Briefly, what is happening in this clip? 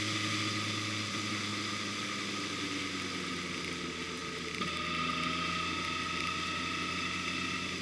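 A motor vehicle's engine running at a steady cruising speed, with road and wind noise on the camera.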